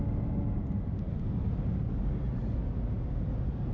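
Steady road, tyre and wind noise with a low engine drone, heard from inside a car's cabin at autobahn cruising speed.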